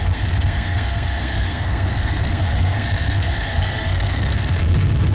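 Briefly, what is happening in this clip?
Yamaha XT660R's single-cylinder engine running steadily at road speed, heard from a helmet camera with heavy wind rushing over the microphone.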